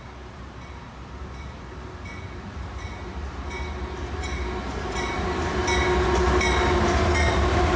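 A CSX freight train led by GE AC44CW diesel-electric locomotives approaches and passes close by, its rumble rising steadily and peaking as the locomotives go past. A bell rings in steady strokes, about three every two seconds, growing louder as the train nears.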